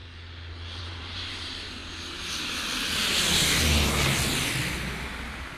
中山區大佳里, Taipei City - Aircraft flying through
Aircraft flying through, Traffic Sound, Binaural recordings, Zoom H4n+ Soundman OKM II